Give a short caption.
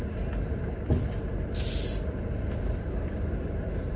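Car driving along a city street, heard from inside the cabin: a steady low engine and road rumble.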